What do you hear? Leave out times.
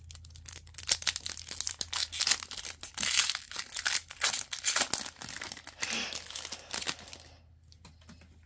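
Foil trading-card pack wrapper being torn open and crinkled.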